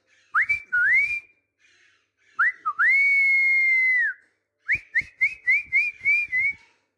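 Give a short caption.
Repeated whistling, around one high pitch.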